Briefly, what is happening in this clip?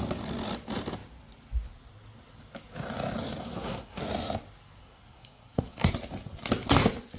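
Scissor blade drawn along the taped seams of a cardboard box, slicing the packing tape in a series of scraping strokes with pauses between them.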